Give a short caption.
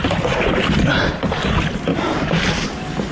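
Kayak paddling on water, with irregular splashes and knocks from the paddle strokes.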